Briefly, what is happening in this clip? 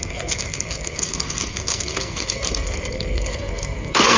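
Plastic candy wrappers crinkling and crackling as they are handled and unwrapped by hand.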